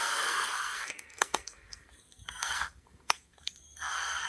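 Cordless drill's keyless chuck being worked to clamp a wood drill bit: a stretch of whirring, then sharp clicks and short bursts of whirring as the chuck is spun and tightened.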